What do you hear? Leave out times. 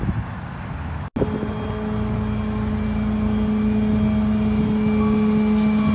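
A flatbed tow truck's engine running with a steady, unchanging hum, with occasional short knocks and rustles close by.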